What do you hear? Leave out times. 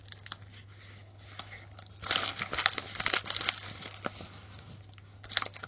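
Paper squishy being squeezed and crumpled by hand: its taped paper shell, stuffed with scraps of plastic bag, crinkles and crackles in irregular bursts.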